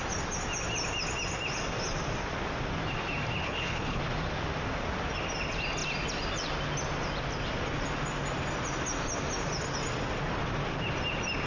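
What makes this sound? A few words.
songbird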